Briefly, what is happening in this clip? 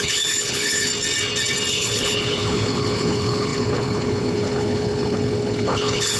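Table saw running with a steady blade whine as it cuts wooden boards into small pieces in quick succession, with frequent clicks and knocks of wood and offcuts against the saw table.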